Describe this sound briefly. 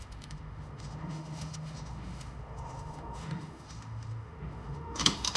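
Small scattered metallic clicks and handling noises as an oil feed line fitting is threaded by hand onto the top of a turbocharger, over a low steady hum.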